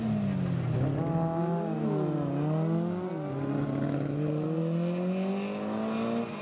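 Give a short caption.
Škoda 120S rally car's four-cylinder engine driven hard, its pitch rising again and again as it accelerates and dropping off between pulls.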